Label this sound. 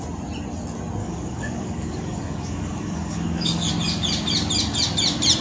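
bird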